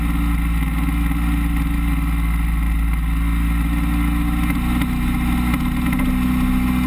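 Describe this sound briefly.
DLE 30, a 30 cc single-cylinder two-stroke petrol engine, driving an RC Beaver floatplane in flight: it runs steadily throttled back through a descent.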